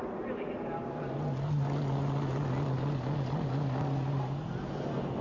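A vehicle engine droning steadily at a low, even pitch over a noisy rumble, starting about a second in and easing off near the end.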